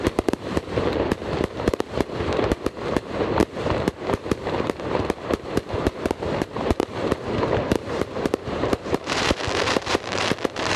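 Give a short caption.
Aerial fireworks display.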